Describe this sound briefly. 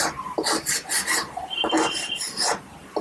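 Chalk scraping on a chalkboard in a series of short, uneven strokes as small figures are drawn.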